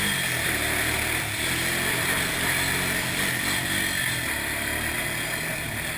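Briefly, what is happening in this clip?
ATV (quad bike) engine running under way, its pitch rising and falling with the throttle.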